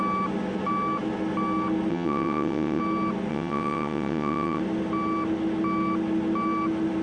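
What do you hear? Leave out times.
Heavy wrecker's diesel engine running steadily under load while its winch pulls a stuck cotton baler out of the mud, with a backup alarm beeping in a steady repeating pattern.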